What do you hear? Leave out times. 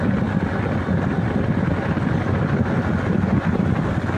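Bajaj Platino 110 motorcycle's single-cylinder four-stroke engine running steadily while riding, mixed with wind noise on the microphone.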